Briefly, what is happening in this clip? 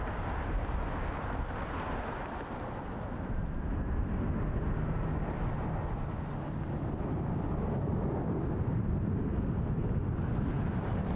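Steady loud jet-engine noise from a FedEx Boeing 767 freighter rolling out after touchdown and taxiing.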